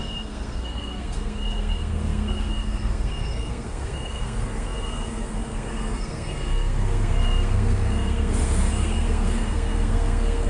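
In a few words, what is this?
train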